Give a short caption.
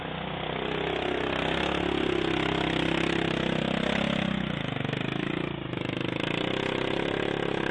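ATV engine revving loudly as the quad ploughs through mud close by, its pitch rising and falling with the throttle.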